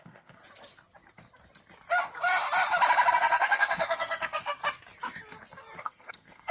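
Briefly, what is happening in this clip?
Young ayam ketawa (laughing chicken) rooster still learning its crow.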